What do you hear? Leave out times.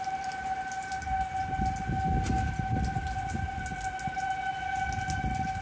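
Outdoor tornado warning siren sounding, holding one steady pitch throughout.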